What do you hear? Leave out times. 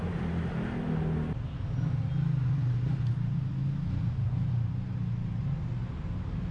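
Steady low engine hum of a motor vehicle running.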